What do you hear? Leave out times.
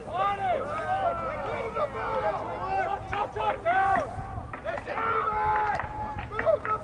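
Many voices shouting and calling over one another at a lacrosse game in play, loud and continuous throughout.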